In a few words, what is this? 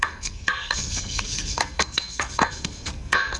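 chopping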